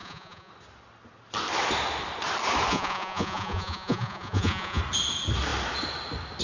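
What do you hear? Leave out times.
Squash rally: the ball struck by rackets and smacking off the court walls in a run of sharp hits, with shoes squeaking on the wooden floor.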